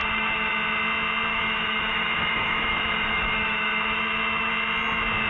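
DJI FPV drone's motors spinning at idle while it sits armed on the ground, a steady whine of several tones. Right at the end the pitch starts to climb as the throttle comes up for takeoff.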